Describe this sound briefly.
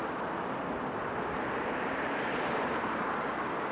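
Rushing noise of a moving car with wind on the microphone, without a clear engine note.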